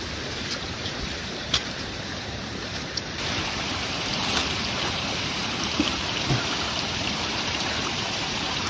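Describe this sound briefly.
Steady rush of running water from a small mountain stream, with a few faint clicks.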